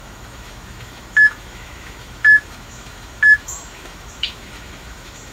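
Interval workout timer beeping three times, short identical tones one second apart, counting down to the next exercise interval.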